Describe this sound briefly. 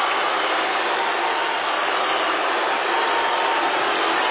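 Arena crowd reacting to a majority-decision verdict in a boxing bout: a steady, dense noise of many voices shouting at once.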